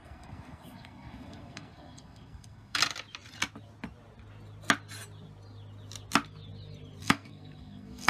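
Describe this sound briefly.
Vegetables being cut by hand on a wooden cutting board.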